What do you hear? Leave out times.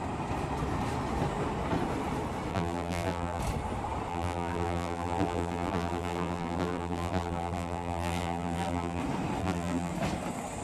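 Indian Railways passenger coaches rolling past close by: a steady wheel rumble with clacks over the rail joints.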